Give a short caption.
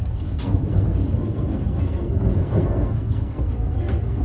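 Running noise of the Saphir Odoriko electric express train heard from inside a car: a steady low rumble with scattered short clicks from the running gear.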